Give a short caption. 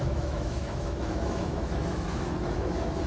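Sound-designed din of giant steam-powered machinery.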